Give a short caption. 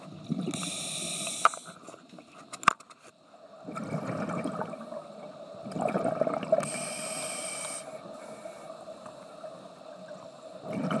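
Scuba regulator breathing underwater: a hiss on each inhale.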